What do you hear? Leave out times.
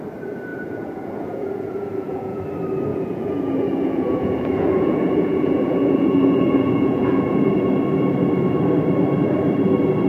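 Electric train arriving alongside the platform.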